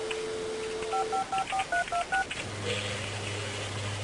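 Telephone dial tone, then seven touch-tone keypad beeps dialed in quick succession, followed by a low steady buzz for about two seconds.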